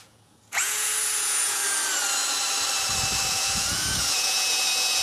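Yasuka YID318 brushless cordless drill starting up about half a second in and running steadily, driving a 25 mm spade bit into a thick meranti board. Its whine dips slightly under load, with low rumbling knocks from the bit biting into the wood for about a second partway through.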